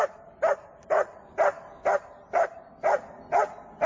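A black-and-tan shepherd dog barking in a steady rhythm at a protection-training helper, about two barks a second.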